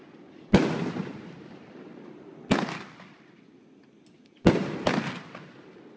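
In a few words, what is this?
fireworks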